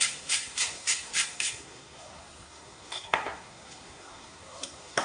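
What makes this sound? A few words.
salt grinder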